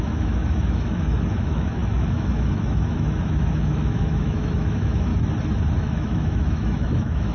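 A running engine gives a steady low rumble with a faint hum in it.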